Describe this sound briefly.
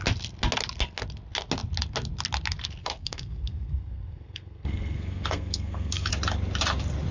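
Silicone pop-it toys being crushed under a car tyre: a quick run of sharp pops and cracks.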